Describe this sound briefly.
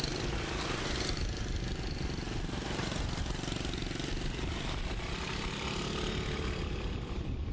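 Small motorcycles and scooters riding past on a road, engines running, over a loud, rough low rumble.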